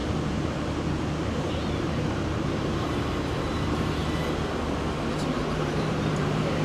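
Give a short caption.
Steady whoosh of a broadcast transmitter's cooling fans with a low steady hum underneath.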